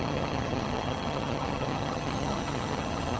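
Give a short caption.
Refuse truck's engine running steadily to drive its hydraulic loader crane, whose grapple lifts discarded Christmas trees into the truck body.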